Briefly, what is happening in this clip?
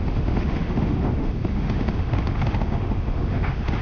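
Wind buffeting the microphone of a GoPro during a mountain-bike descent, over a steady low rumble of tyres on a dirt trail.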